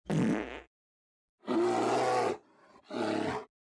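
Three short wordless vocal sounds, about a second apart; the middle one is the longest and the last is quieter.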